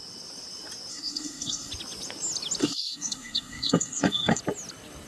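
Birds chirping in short falling calls over a steady high insect drone. The drone cuts off about two and a half seconds in, and a few sharp knocks come in the second half.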